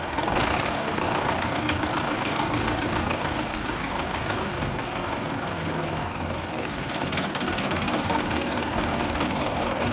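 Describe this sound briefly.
Wheeled tractor's engine running steadily while its front loader works, spreading earth from the bucket.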